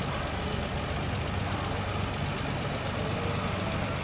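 Vintage farm tractor engine running steadily at low revs as the tractor drives slowly past.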